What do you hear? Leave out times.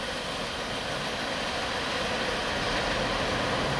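Freight train of coal hoppers rolling past, steel wheels clicking over the rail joints with a steady ringing tone.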